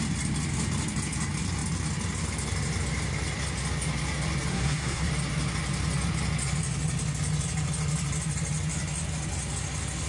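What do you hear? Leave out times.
Cammed 6.0 LS V8 with an LS3 top end in a fourth-generation Camaro SS, idling steadily through a Magnaflow exhaust with the lopey cammed idle the owner calls a "popcorn machine". It is the engine's first run after months of sitting.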